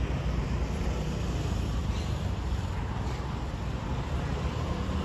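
Steady low rumble of road traffic in a town's outdoor ambience, with a few faint clicks.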